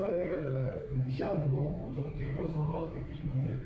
TAIPEI FINE ARTS MUSEUM - artist talk
Ground floor of the museum's library, French photographer Antoine DAgata lectures, Museum curator to ask questions and share, Binaural recordings, Sony PCM D50 + Soundman OKM II
Taipei City, Taiwan, 2 November 2013